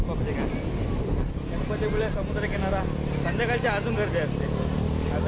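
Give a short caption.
A man talking throughout, over a steady low rumble.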